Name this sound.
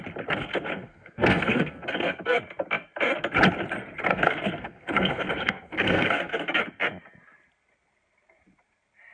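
trampoline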